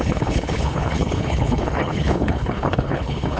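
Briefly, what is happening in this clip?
Motorcycle engine running steadily while riding along a road, mixed with wind rushing over the microphone.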